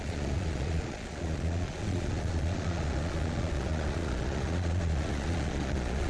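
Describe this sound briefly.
Ocean surf breaking and washing up the beach in a steady rush, with wind noise on the microphone.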